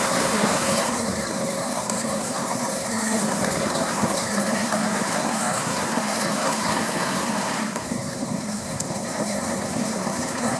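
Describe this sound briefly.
Thermal spring water running steadily along a narrow channel cut in the travertine, a continuous trickling rush of flowing water.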